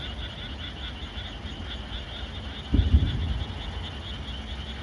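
Frogs calling in a steady, rapidly pulsing chorus. A distant firework shell bursts with a low boom about three seconds in.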